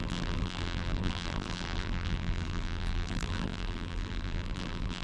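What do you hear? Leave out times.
Passenger train hauled by an SU45 diesel locomotive rolling through the station.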